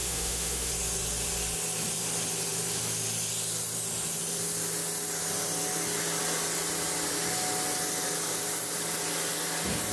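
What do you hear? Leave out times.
Steady hiss of polyurea spray equipment.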